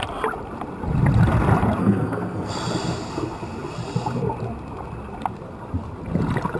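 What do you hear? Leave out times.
Scuba diver's regulator breathing, heard through an underwater camera housing: a short hiss on each breath in.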